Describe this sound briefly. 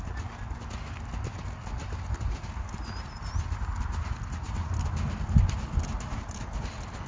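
Hoofbeats of a Lipizzaner horse trotting on a sand arena under a rider: a running series of dull thuds.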